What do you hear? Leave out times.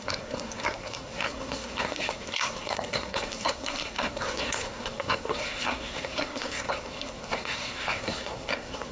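Close-miked eating: chewing and biting of rice and stir-fried pork, with frequent sharp clicks of chopsticks and spoon on the bowl.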